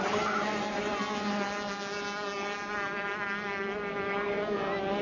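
Racing hydroplane's engine running flat out across the lake: a steady, slightly wavering high-pitched drone with no breaks.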